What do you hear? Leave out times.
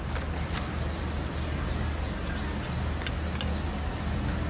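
Bottle gourd being cut on a boti, a curved blade fixed upright on a wooden base: short crisp cutting strokes at irregular intervals.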